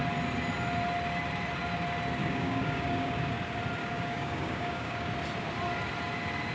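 Steady road traffic noise, a low rumble with a steady high tone running through it and no break.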